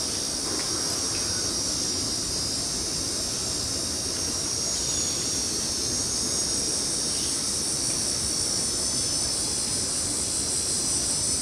Cicadas and other birds at Parque da Cantareira